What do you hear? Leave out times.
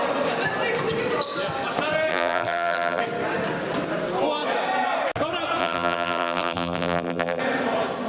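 Live basketball game sound in a gymnasium: a ball bouncing on the hardwood and players' indistinct voices echoing around the hall, broken by two abrupt cuts.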